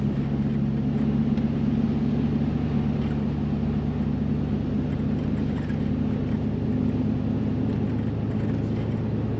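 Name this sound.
car engine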